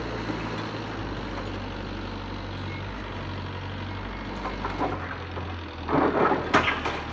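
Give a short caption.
Forklift engine running while its forks, fitted with a makeshift steel-plate scoop, push into dirt and scrap debris.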